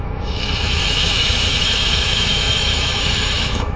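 A draw on a Joyetech Cubis sub-ohm vape tank: a steady hiss of air and vapour pulled through the tank as the coil fires, lasting about three seconds.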